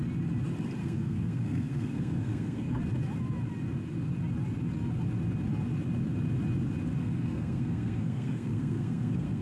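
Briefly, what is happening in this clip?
Steady cabin noise inside a jet airliner during the climb: an even, low roar of engines and airflow through the fuselage, without change.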